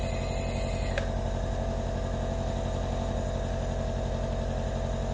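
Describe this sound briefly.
Compressor nebulizer running with a steady, even hum while aerosolizing medicine through a face mask.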